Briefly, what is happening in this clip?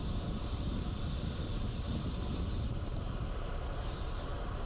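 Steady rush of wind buffeting the camera microphone, with tyre and road noise from a road bike riding along. A thin high-pitched hum fades in and out over it.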